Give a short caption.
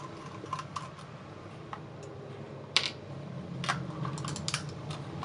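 Small precision screwdriver working the screws out of the plastic underside of a Corsair M65 gaming mouse: irregular light clicks and ticks of the metal bit and the plastic shell being handled.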